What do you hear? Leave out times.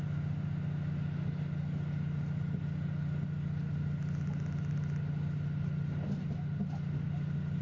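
KiHa 85 series diesel express railcar running at speed, with wheels rumbling on the rails.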